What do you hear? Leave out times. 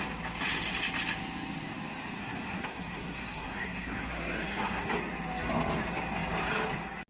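Volvo EC210 crawler excavator's diesel engine running steadily under hydraulic load while the bucket digs, with repeated clanks and scrapes of the bucket against rock and soil.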